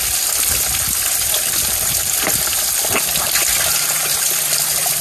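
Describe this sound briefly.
Spring water trickling off a rock ledge into a soft plastic water bag being filled under the flow.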